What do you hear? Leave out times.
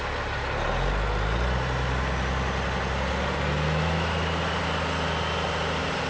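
Diesel engine of a 2007 Peterbilt 386 tractor with no trailer, running as the tractor drives.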